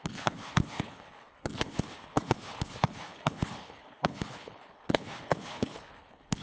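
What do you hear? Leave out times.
Black Cat 'After Midnight' multi-shot firework cake firing.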